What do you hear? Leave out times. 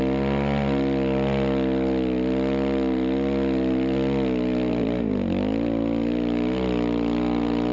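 Dirt bike engine pulling under load up a steep hill, its pitch rising and falling with the throttle.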